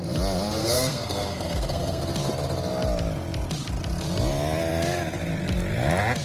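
Kawasaki dirt bike engine revving up and down several times, its rear wheel spinning in snow while it pulls a loaded kayak on a tow strap.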